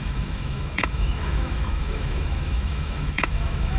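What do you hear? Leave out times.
Four sharp computer mouse clicks, the last two close together, over a faint steady low hum.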